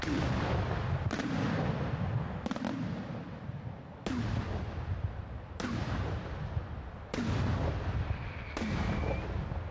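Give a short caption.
Aerial fireworks display.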